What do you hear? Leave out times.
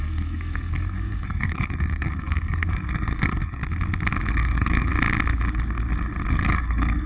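Polaris RZR side-by-side's engine running, heard from a hood-mounted camera as the machine pulls away and drives on. The engine drone grows louder in steps as it picks up speed.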